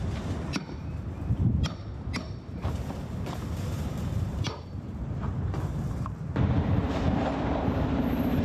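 Footsteps crunching over gravel and dry grass with a few sharp clicks, then, about two-thirds of the way in, a sudden switch to a concrete mixer truck's diesel engine running steadily.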